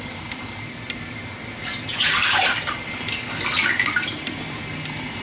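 Water splashing and streaming off a hard plastic gun case as it is lifted out of a tub of water, in two bursts about one and a half and three and a half seconds in, after a quiet stretch while it is held under.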